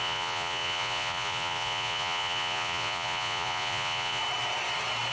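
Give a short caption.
Philco Soft Beauty PEC09RG 1200 W hot-air dryer brush running steadily while drying hair: a steady rush of blown air with a constant high motor whine.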